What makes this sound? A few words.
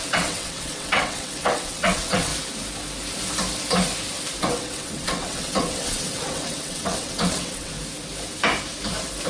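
frying pan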